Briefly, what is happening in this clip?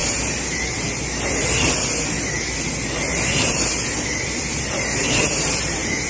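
Slot cars racing on a large multi-lane track.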